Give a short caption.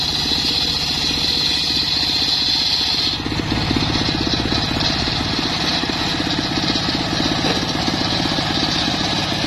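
Homemade circular saw bench running loud and steady, its large blade ripping a mahogany beam lengthwise with a high whine over a motor drone.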